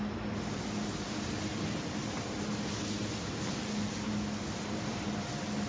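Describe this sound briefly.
Steady rushing background noise with a low, steady hum, and no distinct knocks or handling sounds.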